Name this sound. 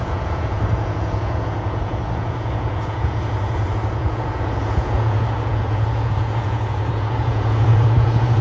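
diesel locomotive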